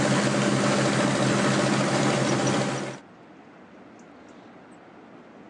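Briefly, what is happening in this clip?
An engine running loud and steady at a constant speed, with a fixed low hum.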